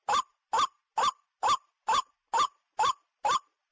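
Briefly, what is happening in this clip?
White-breasted waterhen calling.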